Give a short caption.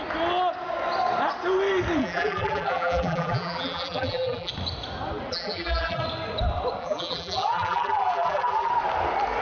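Basketball game in a gym hall: a ball dribbled on the hardwood court, with indistinct shouts and calls from players and spectators throughout.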